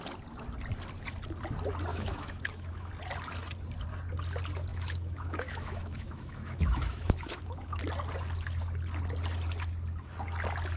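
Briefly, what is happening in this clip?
A canoe being paddled.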